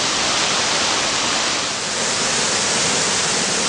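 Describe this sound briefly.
A river in flood.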